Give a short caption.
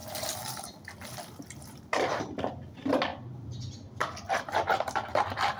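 Hand sanding with sandpaper: scattered rubbing strokes.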